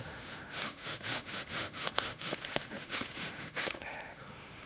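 Hand saw cutting through wood, a steady back-and-forth of about three strokes a second that stops about four seconds in.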